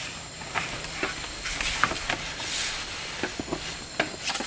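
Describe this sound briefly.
Irregular sharp knocks and snaps, sometimes several in quick succession, over steady high-pitched insect chirping.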